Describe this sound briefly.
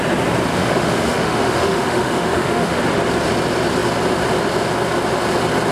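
Liebherr 974B excavator's heavy diesel engine running steadily at working speed.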